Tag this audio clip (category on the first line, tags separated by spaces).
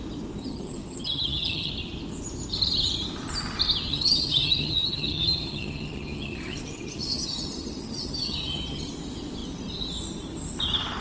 Soundscapes > Nature
alice-holt-forest weather-data soundscape modified-soundscape phenological-recording raspberry-pi sound-installation natural-soundscape nature data-to-sound field-recording Dendrophone artistic-intervention